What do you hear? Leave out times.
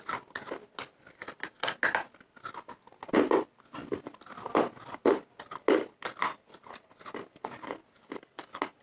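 Pieces of clay being bitten and chewed right at a lapel microphone: a dense run of sharp, irregular crunches.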